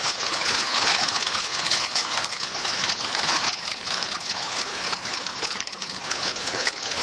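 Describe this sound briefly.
O scale model freight train running on two-rail track: a steady, dense clatter of metal wheels rolling on the rails.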